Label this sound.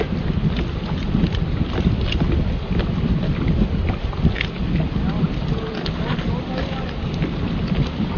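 wind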